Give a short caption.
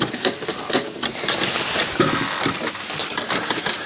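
Screwdriver working a small screw into the metal chassis of a CD player, with many irregular light clicks, scrapes and handling knocks.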